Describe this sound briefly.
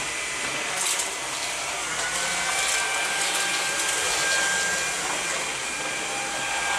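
Samsung Jet VS70 cordless stick vacuum running on low power over carpet as it tries to take up large pieces of debris, with a few sharp ticks over the steady suction noise.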